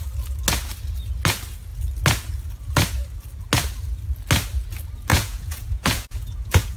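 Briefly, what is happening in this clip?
Hatchet chopping into a thin sapling's stem.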